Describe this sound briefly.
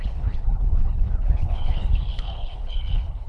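Songbirds singing with distant wild turkeys gobbling, over a steady low rumble of wind on the microphone.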